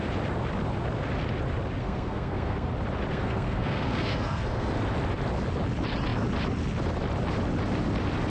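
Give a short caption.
Motorcycle riding along with its engine running under heavy wind buffeting on the microphone.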